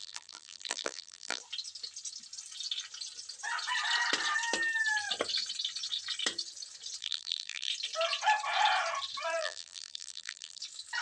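A rooster crowing three times: about three and a half seconds in, about seven and a half seconds in, and again near the end. Underneath, garlic and onion sizzle in oil in a wok, with short scrapes and clicks of a spatula stirring against the pan.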